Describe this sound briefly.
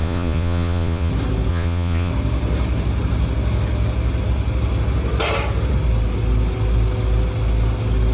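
Heavy excavator engine running steadily with a low rumble.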